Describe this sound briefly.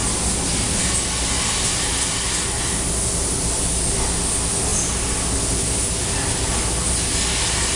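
Machine-shop noise from running machinery: a steady hiss over a low hum.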